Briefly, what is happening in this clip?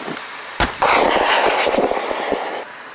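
Live-fire gunshots and blasts, each report echoing.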